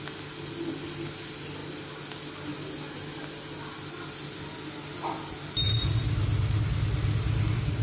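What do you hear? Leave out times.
Chopped aromatics sizzling in hot oil in a steel wok, a steady hiss while they brown.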